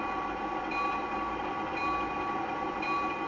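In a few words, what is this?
locomotive bell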